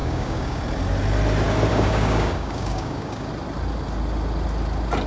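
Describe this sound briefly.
Hyundai Terracan's 2.9-litre four-cylinder diesel engine running at low revs as the SUV crawls up a steep dirt bank.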